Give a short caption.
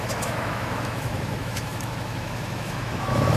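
Road traffic.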